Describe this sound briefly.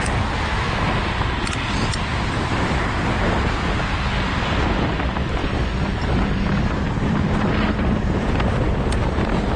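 Wind rushing over the microphone of an e-mountain bike riding downhill, with the rolling hum of its knobby tyres on asphalt and passing cars.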